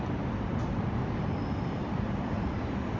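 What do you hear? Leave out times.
Steady rumbling noise of an E7 series Shinkansen train standing at a station platform.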